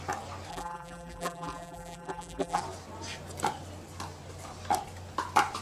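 Pickleball paddles hitting the hard plastic ball back and forth in a rally: a string of sharp pops, irregularly spaced, about one to two a second, over a low steady hum.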